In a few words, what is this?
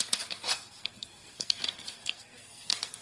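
cables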